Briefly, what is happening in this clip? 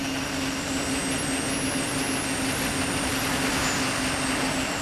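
Tricopter's electric motors and propellers buzzing steadily, picked up by the onboard camera's microphone, with a constant low hum, a rushing hiss, and a thin high whine that slides up and down in pitch with the throttle several times.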